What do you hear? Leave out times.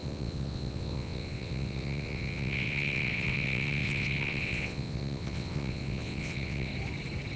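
Insects calling.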